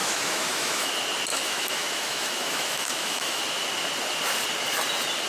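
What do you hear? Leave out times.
Forest ambience.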